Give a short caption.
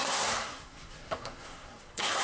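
A few sharp wooden knocks with scraping between them as a plywood cabinet is pushed and knocked into place in a pickup bed for a dry fit.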